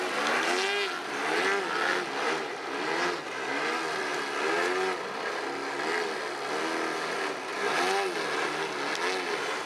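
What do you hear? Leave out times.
The 120cc Desert Aircraft twin-cylinder two-stroke gas engines of two EG Aircraft Slick 540 radio-control aerobatic planes running together in flight. Their pitch swings up and down continuously as the throttles and the planes' passes change.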